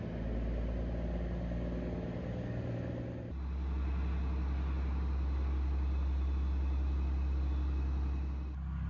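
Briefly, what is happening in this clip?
Engine running steadily with a deep low hum.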